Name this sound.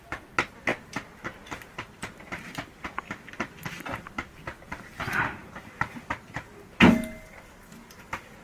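knocking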